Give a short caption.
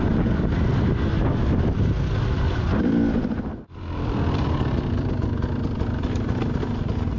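Dirt bike engine running as it is ridden along a rough trail, its revs rising and falling.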